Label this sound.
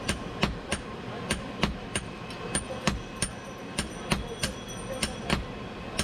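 hammer on anvil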